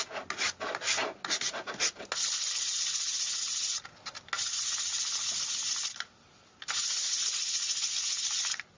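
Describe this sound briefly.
Hand sanding a wooden block with a sanding block.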